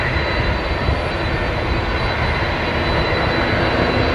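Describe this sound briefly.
Boeing 767-300 jet engines running at low taxi power as the airliner moves along the ground.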